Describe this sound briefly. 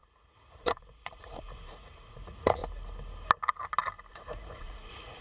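Rough surf and surge washing over reef rock, heard through a camera's underwater housing, broken by a series of sharp knocks and slaps as the water and rock jolt the housing.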